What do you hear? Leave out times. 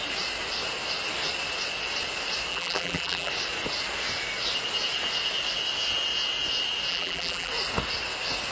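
Insects chirring in the forest.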